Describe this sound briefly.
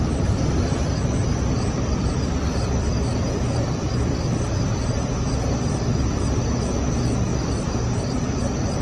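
Night insects chirping in a steady high chorus, over an even low background noise.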